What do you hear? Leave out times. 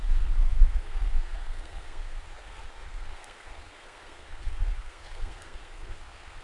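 Creek water flowing, heard underwater.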